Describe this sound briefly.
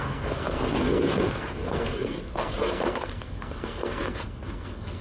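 Rustling and scraping of a nylon boat bag and the PVC boat skin being handled on a plastic tarp, with footsteps and a few sharp clicks from the bag's strap buckles.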